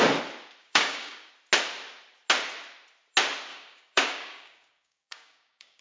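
A red mallet striking a sheet-metal car hood six times hard, about one blow every three-quarters of a second, each blow ringing briefly in the panel, then two light taps near the end. The blows are denting the hood on purpose.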